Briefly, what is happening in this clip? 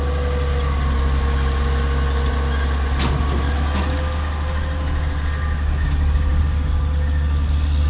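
Case IH Steiger 9380 QuadTrac's 14-litre six-cylinder Cummins diesel running steadily: a deep, continuous drone with a steady whine on top.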